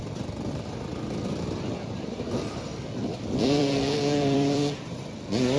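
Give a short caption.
Several motoball motorcycles running and revving together, their engine notes rising and falling as riders accelerate and brake around the ball.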